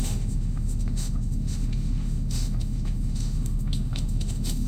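A cat licking a lickable paste treat from a squeeze tube held in the hand: quick, irregular wet lapping and mouth clicks over a steady low hum.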